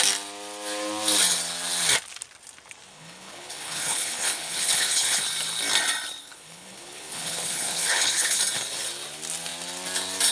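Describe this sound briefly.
Homemade grass trimmer, a 775 DC motor on 24 volts spinning a steel-plate blade.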